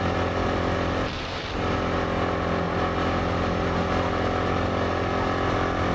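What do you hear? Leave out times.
ATV engine running steadily while the quad is ridden along.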